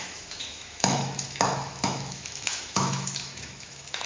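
Green chillies and garlic cloves sizzling in hot oil in an aluminium kadai. The sizzle swells suddenly three times, about a second in, a little later, and again near three seconds, fading after each.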